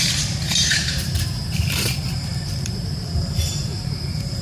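Steady high-pitched insect drone over a low rumble, with a few short scratchy rustling noises, the loudest just under a second in.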